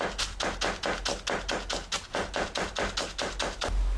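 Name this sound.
knife chopping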